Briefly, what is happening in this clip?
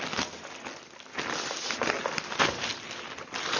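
A plastic courier mailer bag is cut open with a utility knife and pulled apart, crinkling and rustling loudly and irregularly.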